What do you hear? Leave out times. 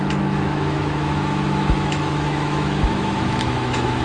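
Portable induction cooktop humming steadily under a frying pan of cauliflower stir-fry, which sizzles gently, with a few light knocks and clicks of the pan and spatula.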